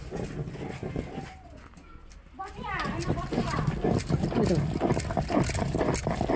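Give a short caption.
Stone roller rubbed back and forth over a wet flat grinding stone (sil-batta) in repeated scraping strokes, grinding wet spice paste.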